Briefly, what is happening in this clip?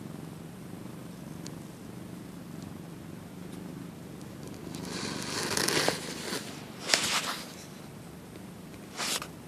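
Cat purring steadily.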